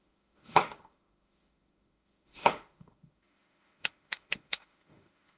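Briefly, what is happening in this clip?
Chef's knife cutting sweet potato on a bamboo cutting board.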